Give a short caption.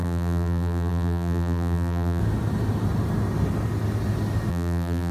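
Cabin drone of a BAe Jetstream 32's twin Garrett TPE331 turboprop engines in flight: a steady, loud low propeller hum over rushing airflow noise.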